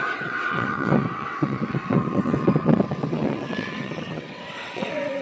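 Radio-controlled model jet on its landing approach: a thin, high engine whine that falls steadily in pitch, with gusty rushing noise through the middle. A voice starts near the end.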